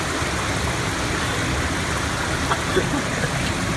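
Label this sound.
ambient noise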